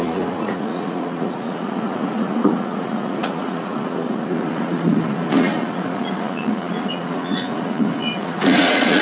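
Railcar rolling slowly over yard tracks with a steady rumble and clatter of wheels on rails. A thin, high wheel squeal comes in about halfway through and lasts a few seconds, followed near the end by a short rush of hiss.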